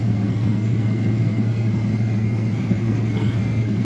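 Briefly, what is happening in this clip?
Airport apron transfer coach running, a steady low engine hum with a faint high whine throughout, heard from inside the bus.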